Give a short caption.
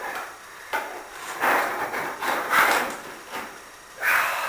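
Knocks, scrapes and thuds of a heavy old aquarium window pane being pried loose and shifted in its frame.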